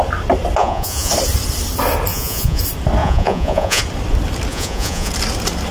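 AC Delco aerosol throttle-body and carburetor cleaner hissing in a spray of about a second onto a dirty throttle body, among light clicks and knocks of the metal part being handled.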